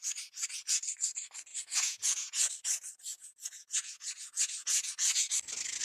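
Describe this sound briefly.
Hand sanding of a cleaver's wooden handle and steel tang with sandpaper and a strip of abrasive cloth: quick back-and-forth rubbing strokes that break off briefly a few times.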